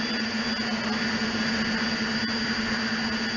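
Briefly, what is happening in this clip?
A tricopter's three brushless motors and propellers in flight, heard from the camera on board: a loud, steady whine and hum with a rushing noise, holding a nearly steady pitch.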